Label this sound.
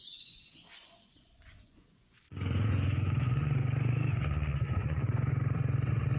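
motorcycle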